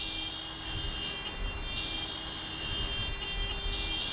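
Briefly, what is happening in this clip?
Jammed city road traffic: car horns sounding steadily and overlapping over the low rumble of engines.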